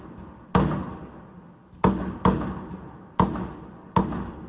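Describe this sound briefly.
Aerial fireworks going off.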